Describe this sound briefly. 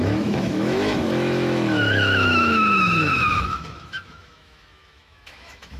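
Sports car engine revving up and down.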